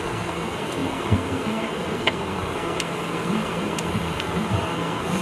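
Vegetables and noodles sizzling and steaming on a large flat iron griddle, a steady hiss, with a few sharp clicks of a metal spatula against the plate. The loudest click comes a little over one and a half seconds in.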